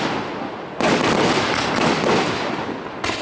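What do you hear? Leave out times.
Aerial fireworks bursting overhead in quick succession.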